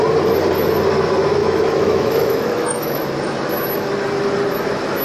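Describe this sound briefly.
Motorcycle engine running at a steady low speed, slowly fading.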